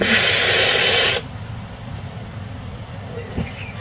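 Airy hiss of a draw through a Hellvape Fat Rabbit rebuildable tank atomizer with its bottom airflow closed, lasting just over a second and cutting off sharply; drawn through the top airflow only, it is very whistly.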